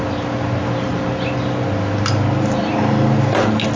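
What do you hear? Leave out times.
Light metallic ticks and clicks of a piston ring being spread and fitted onto a Ford 302 piston with a ring expander.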